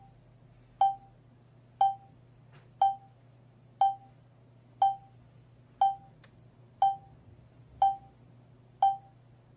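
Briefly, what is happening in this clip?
STANIOT WiFi/4G home alarm system beeping its exit-delay countdown while it arms.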